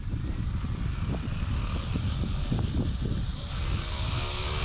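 Yu Xiang F11 Apache RC helicopter spooling up: the electric motor's whine rises in pitch, then from about four seconds in the rotor runs at speed with a steady hum and added hiss. One main rotor blade is cracked and makes extra noise. Wind buffets the microphone throughout.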